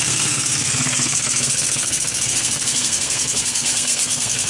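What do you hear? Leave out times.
Small brass oscillating-cylinder model engine running on compressed air: a fast, even run of exhaust puffs over a loud, steady air hiss.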